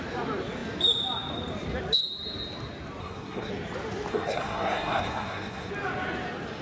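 Two whistle blasts, a short one about a second in and a longer one about a second later, typical of a wrestling referee's whistle, over steady crowd chatter in a gym.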